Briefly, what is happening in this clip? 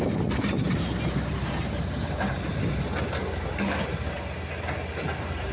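Hydraulic excavator's diesel engine running steadily, with scattered metallic clanks and rattles from the machine at work.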